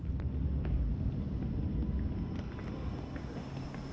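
A deep low rumble that swells in the first second and eases after about two and a half seconds, with a few faint clicks over it.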